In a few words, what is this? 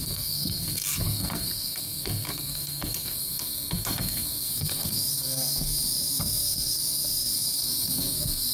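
insects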